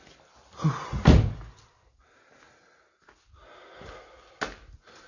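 A heavy thump about half a second in, then lighter knocks twice near the end: things being knocked and handled in a workshop.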